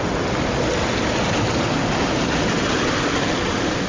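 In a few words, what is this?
noise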